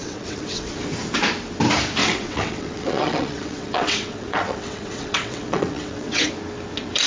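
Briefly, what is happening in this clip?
Irregular sharp metallic clicks and clinks, about a dozen, from a Zippo windproof lighter's metal case being handled in the hand while it burns.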